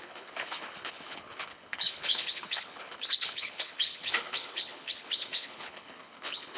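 A bird calling: a quick run of sharp, downward-sweeping notes, about four a second, lasting about three and a half seconds, followed by one more note near the end.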